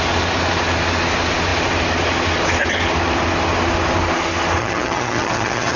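Semi-truck's diesel engine idling, a steady low hum.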